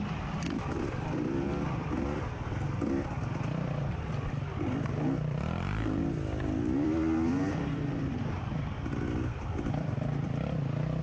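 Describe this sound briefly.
Motocross bike engines revving up and down as they race, their pitch rising and falling again and again, with short throttle blips between longer pulls.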